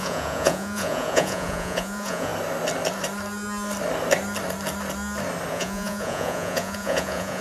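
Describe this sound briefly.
Handheld immersion blender running in a plastic beaker, blending cavolo nero, nuts and oil into a thick pesto. Its motor note dips and recovers over and over as the blade works through the paste, with occasional sharp clicks.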